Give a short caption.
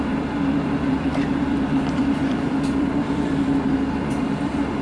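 Steady low machine hum with one strong droning tone, unchanged throughout.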